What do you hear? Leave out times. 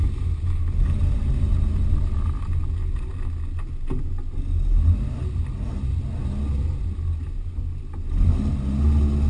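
Classic saloon car's engine driven hard round a tight cone course, revving up and easing off through low gears.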